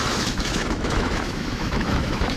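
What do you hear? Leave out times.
Specialized Stumpjumper Evo Alloy mountain bike ridden fast down dirt singletrack: a steady rush of tyres on the trail, with constant clattering and rattling from the bike over the rough ground.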